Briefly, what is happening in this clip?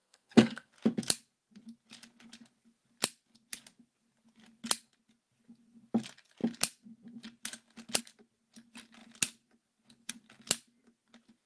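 A Butler Creek 10/22 magazine loader feeding .22LR rounds one at a time into a Ruger 10/22 rotary magazine.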